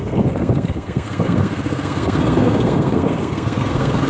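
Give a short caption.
Motorcycle engine running steadily while riding, heard from on the bike itself.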